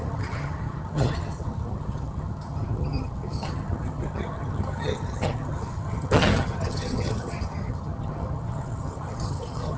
Soundscapes > Urban
Parking lot sounds 2
audio recording made with a phone from an open window above a small Rema parking lot. Capturing an array of sounds that can be heard there on a daily basis.